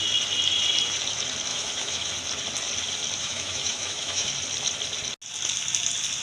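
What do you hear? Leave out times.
Pigeon meat and potato pieces sizzling as they fry uncovered in oil in a kadhai, with a steady hiss throughout. A metal spatula scrapes and knocks against the pan now and then as the pieces are stirred.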